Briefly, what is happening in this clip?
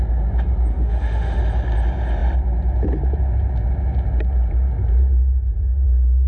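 Muffled, steady low rumble of water rushing past an underwater camera housing as it is towed behind a boat, with the tow boat's motor droning through the water.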